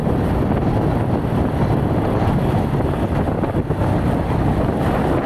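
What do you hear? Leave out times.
Keeway K-Light 202's V-twin engine running steadily at road speed, with wind rushing over the helmet-mounted microphone.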